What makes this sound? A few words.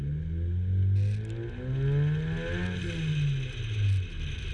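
car engine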